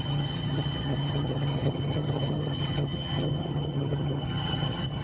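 Motorbike engine running steadily while riding along a rough paved road, with a steady high whine over it.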